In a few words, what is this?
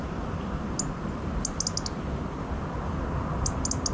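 songbird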